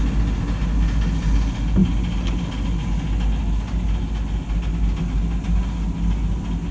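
A 2003 Carrier gas furnace running, giving a steady low hum with a faint steady whine above it. Its inducer motor is noisy, which the owner puts down to failing bearings.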